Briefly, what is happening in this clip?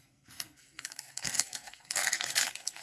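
A Panini Prizm basketball card pack being torn open by hand.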